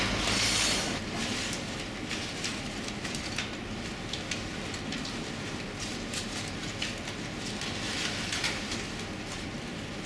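Brown paper crinkling and rustling as a paper puppet is handled: a steady hiss with many small irregular crackles.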